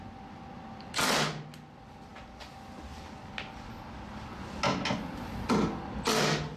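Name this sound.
impact driver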